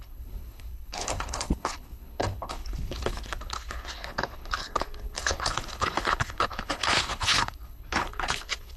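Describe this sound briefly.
Adhesive tape being peeled and crinkled by hand.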